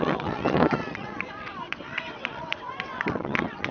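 Several voices shouting and calling over one another across a football pitch during play, with frequent short, sharp clicks.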